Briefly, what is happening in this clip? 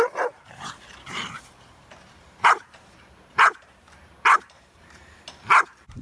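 Dog barking in play: about eight short, sharp barks at uneven intervals.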